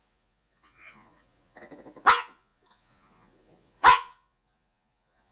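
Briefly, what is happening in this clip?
A Pekingese barking.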